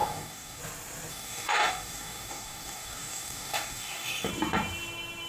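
Cookware clatter over a wok of chicken simmering in gravy, with a soft steady sizzle underneath. There is a sharp knock about one and a half seconds in, then a few lighter knocks and a brief ringing around three and a half to four and a half seconds in as a steel-rimmed glass lid is set on the non-stick wok.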